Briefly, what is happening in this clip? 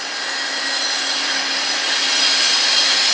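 Amtrak passenger train passing close by.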